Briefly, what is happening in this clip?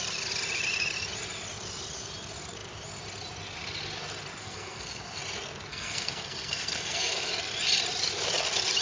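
Thunder Tiger Jackal 1/10-scale electric 4WD RC buggy driving on loose dirt.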